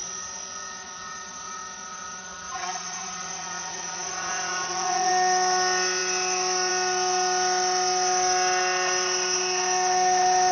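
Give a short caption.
A few sharp clicks from handling at the spindle head.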